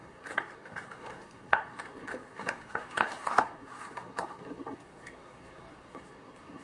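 Clear plastic blister packaging crackling and snapping as it is pulled open and a metal finger guard is taken out of it, a run of sharp irregular crackles with a few louder snaps. Near the end only faint ticks of handling remain.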